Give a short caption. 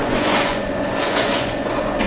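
A warm hard-candy batch being rolled and worked by hand on a work table: rubbing and handling noises.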